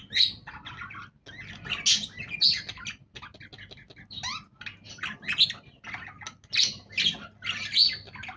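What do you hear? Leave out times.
Budgerigars chirping and chattering.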